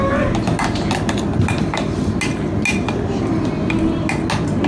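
Spoon clinking against a bowl while frosting glaze is stirred: light, irregular clicks, the loudest about three seconds in.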